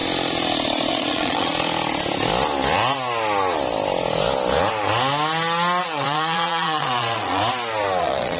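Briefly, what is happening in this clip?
Stihl MS 381 two-stroke chainsaw running throughout, its engine revving up and dropping back again and again as it cuts through the branches of a felled tree.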